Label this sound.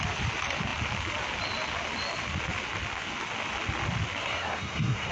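rain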